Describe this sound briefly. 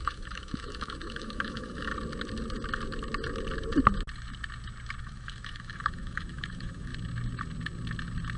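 Underwater ambience picked up by a submerged camera: a constant fine crackle of small clicks.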